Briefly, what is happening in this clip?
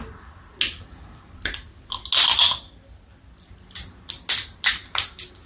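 Crab shell being cracked open by hand at close range.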